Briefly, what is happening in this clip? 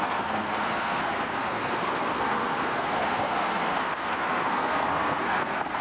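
Steady road traffic noise on a wet street: an even hiss of tyres and passing vehicles, with no siren or horn sounding.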